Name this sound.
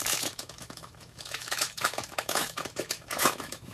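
card pack wrapper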